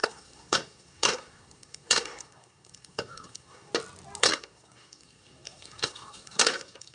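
Metal spatula striking and scraping against a steel wok, about nine sharp knocks at uneven intervals, each with a short metallic ring.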